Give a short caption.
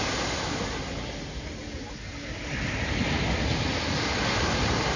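Small waves breaking and washing up a sandy beach.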